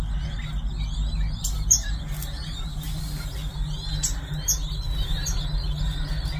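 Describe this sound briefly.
King quail chicks peeping: many quick, thin, high arched peeps, with sharper higher chirps mixed in, over a steady low rumble.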